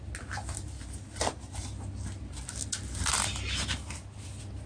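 Hook-and-loop strap of a fabric phone armband being pulled and pressed shut: two short rasping rips, the louder about three seconds in, over light rustling of the strap.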